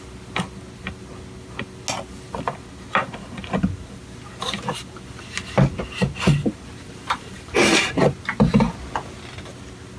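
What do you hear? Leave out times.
Small metal engine parts clicking and knocking against each other and the wooden mounting board as they are fitted by hand, in scattered irregular taps.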